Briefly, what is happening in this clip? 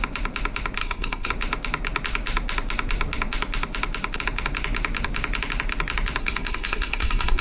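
Rapid, continuous typing on a mechanical keyboard fitted with lubed linear switches. Lubed Akko CS Rose Red switches are heard first.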